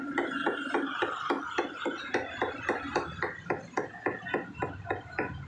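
Butcher's cleaver chopping mutton on a wooden block, mincing the meat in a fast, even rhythm of about four chops a second.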